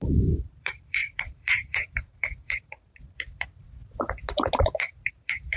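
ASMR finger sounds: fingers snapping and clicking close to a small handheld microphone, a quick string of sharp clicks at about three or four a second. A brief low thump of the microphone being handled comes at the very start, and the clicks bunch into a denser crackle around four to five seconds in.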